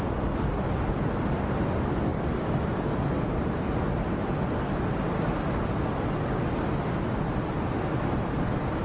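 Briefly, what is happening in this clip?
Heavy ocean surf breaking against coastal rocks, a steady unbroken wash of noise, with wind buffeting the microphone.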